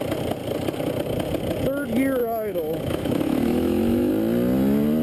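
KTM EXC two-stroke dirt bike engine running with wind noise, then accelerating, its pitch climbing steadily from about three seconds in.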